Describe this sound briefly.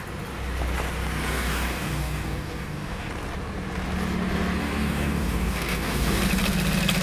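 Industrial sewing machine with an under-table motor humming steadily.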